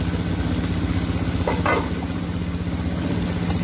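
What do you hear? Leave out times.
Hilsa fish with rice bran frying and being stirred in a pan: a steady sizzle over a low, evenly pulsing drone.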